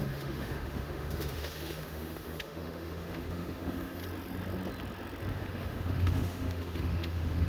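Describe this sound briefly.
Low rumble of wind and motion on the microphone over the drone of a vehicle engine on the road, with scattered light clicks and rattles.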